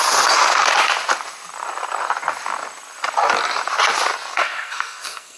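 Telemark skis hissing and crunching through deep powder snow, then a skier crashing into the snow, with a couple of sharp knocks about three and a half and four and a half seconds in.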